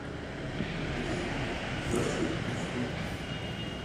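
Steady background noise with no clear pitch, with a faint brief voice-like sound about two seconds in.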